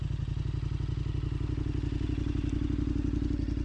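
Motorcycle engine running at idle with a steady, even low pulse.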